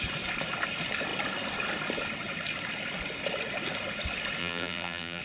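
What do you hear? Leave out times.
Shallow river running over stones: a steady trickle and babble of moving water, with a few faint small clicks scattered through it.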